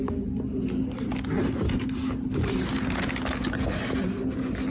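Plastic-jacketed hardback picture book being opened and its pages turned: crinkling of the plastic cover and soft paper rustles with small taps, over a faint steady low hum.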